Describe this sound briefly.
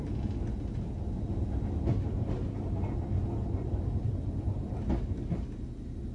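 Steady low rumble of an RA2 diesel railcar running slowly through a station, heard from the driver's cab.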